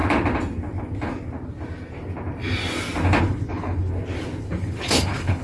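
Modernized KON-REM passenger elevator car travelling upward: a low steady running hum with scattered clicks and knocks from the car and its equipment, and one sharp click about five seconds in.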